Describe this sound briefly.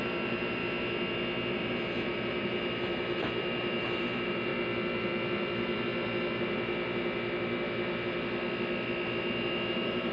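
Steady mechanical hum made of several held tones over a low hiss.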